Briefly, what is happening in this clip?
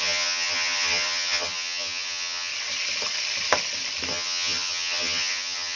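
Chicken pieces sizzling in hot oil in a karahi as they brown, with a steel ladle now and then knocking and scraping against the pan while stirring.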